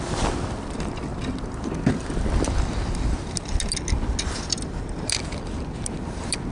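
A few sharp clicks and light knocks from a spinning reel and rod being handled, the loudest click about four and a half seconds in.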